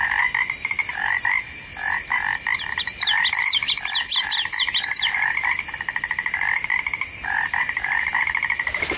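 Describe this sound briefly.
Chorus of frogs calling: a steady run of quick, pulsed croaks.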